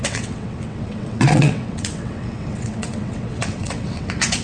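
Scissors snipping the foil wrapper of a trading-card booster pack, a few sharp clicks, then one loud thump about one and a half seconds in. Near the end the foil wrapper crinkles as it is pulled open.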